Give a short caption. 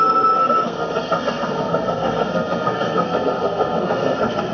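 Southern Pacific 4449, a GS-4 4-8-4 steam locomotive, running past with its train, the steam exhaust and the rolling of the cars a steady noise.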